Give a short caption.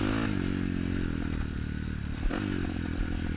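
Bored-out Kawasaki KLX dirt bike's single-cylinder four-stroke engine revving under way, its pitch rising and falling again and again with throttle and gear changes, with scattered knocks from the bike.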